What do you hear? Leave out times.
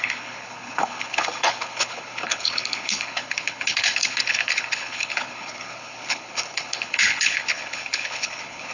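Scattered light plastic clicks, taps and small rattles as the plastic shell of a Logitech Anywhere MX mouse is handled and worked on with small tools, with a few short runs of quick ticking.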